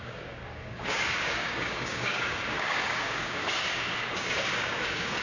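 Ice hockey skates carving and scraping across the ice, a hiss that starts suddenly about half a second in as play begins and stays up, briefly louder around the middle.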